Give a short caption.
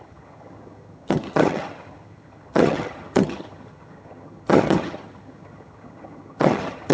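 Weco 'Wild Crush' 30 mm fireworks cake firing shot after shot.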